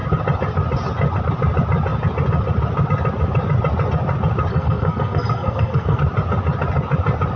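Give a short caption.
An engine running steadily with a fast low throb, unseen from the riverbank.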